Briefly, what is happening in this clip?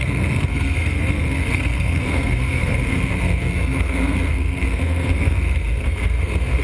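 Motorboat engine running steadily as the boat cruises across open water, with a heavy low rumble of wind and water rush.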